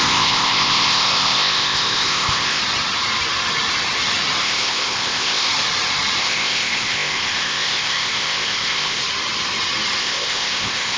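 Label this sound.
pressure washer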